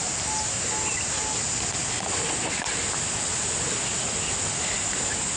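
Steady high insect drone over the pond-side outdoor background, with three sharp clicks about one and a half to two and a half seconds in, the last the loudest.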